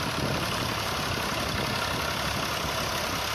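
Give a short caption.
Fiat 480 tractor's three-cylinder diesel engine running steadily under load while pulling a disc plough through dry soil.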